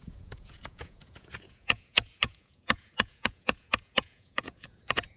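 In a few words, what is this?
knife chopping wood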